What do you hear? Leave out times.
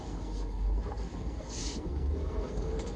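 Pickup truck driving, heard from inside the cab: a steady low rumble of engine and road noise, with a few light clicks and rattles.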